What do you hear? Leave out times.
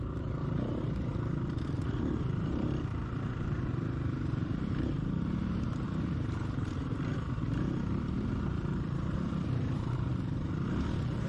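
Off-road dirt bike engine heard from on board, its pitch rising and falling constantly as the throttle opens and closes.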